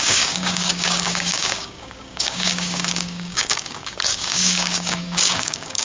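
Paper rustling and crinkling as the pages and pockets of a handmade paper journal are turned and handled. Under it a cell phone buzzes, a low hum about a second long that repeats every two seconds.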